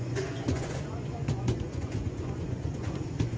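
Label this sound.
dough slapping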